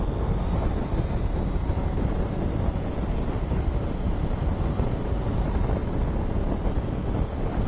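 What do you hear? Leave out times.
Motorcycle engine at speed under heavy wind noise.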